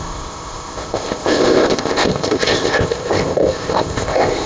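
Cardboard box handled and opened by hand on a glass tabletop: from about a second in, the flaps are pulled open with scraping, rustling and several sharp clicks.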